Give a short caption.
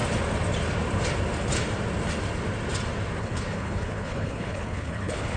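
SM42 diesel shunting locomotive passing on the track.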